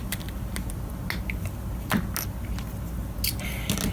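A scattering of light, sharp clicks and taps, irregularly spaced, from small hard parts or tools being handled during a phone repair, over a faint steady hum.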